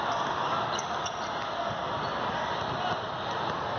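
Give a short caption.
Basketballs bouncing and dribbled on a court floor, with many short thuds, over the steady chatter of many voices in a large hall.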